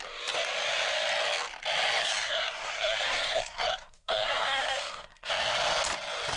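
Toy RC car's electric drive motor and gears buzzing as it drives and spins on a tabletop, in four runs of one to two seconds with short breaks between them. A thump near the end.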